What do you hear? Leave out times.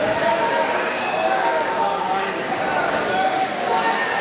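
Spectators in a gym crowd talking and shouting over one another throughout. A few short referee's whistle blasts come through.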